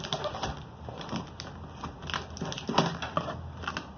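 Cardboard shipping box being handled on a cloth-covered table: scattered rustles, scrapes and light knocks of the cardboard as it is turned over and steadied for cutting the packing tape.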